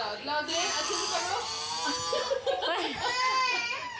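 A toddler starting to cry, with one long wailing cry in the last second, amid speech.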